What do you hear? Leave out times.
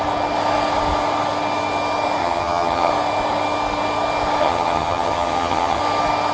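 Handheld hot-air blower switched on and running steadily as it blows hot air onto a knit fabric so that its shrinking yarn contracts. The whoosh of the air carries a steady motor whine.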